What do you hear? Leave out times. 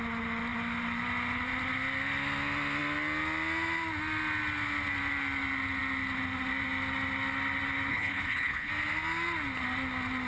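BMW S1000RR superbike's inline-four engine at high revs, heard from on board with steady wind rush.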